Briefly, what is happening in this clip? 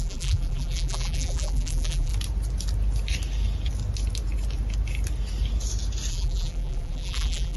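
Chopped nuts and dried red berries sprinkled by hand onto a pan of soft raw herb frittata mixture: scattered light ticks and patter as the pieces land, over a faint low hum.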